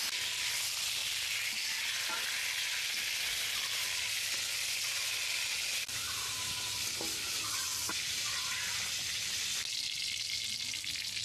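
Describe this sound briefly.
Pieces of pointed gourd frying in hot oil in a pan: a loud, steady sizzle, with a utensil stirring and scraping now and then.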